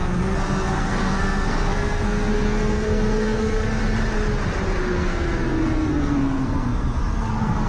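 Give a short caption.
Rotax Max Senior 125cc two-stroke single-cylinder kart engine heard onboard at full throttle, its pitch climbing along the straight.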